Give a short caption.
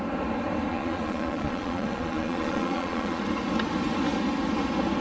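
Winter wind blowing steadily, slowly growing louder.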